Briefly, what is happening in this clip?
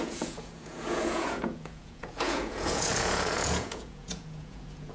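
Handling noise of a metal-bodied toaster being turned and slid on a tabletop: several scraping, rubbing swishes.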